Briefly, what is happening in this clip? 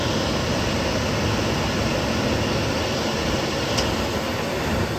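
Chevrolet Tahoe police SUV idling.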